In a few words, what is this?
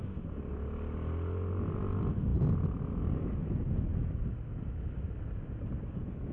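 motorcycle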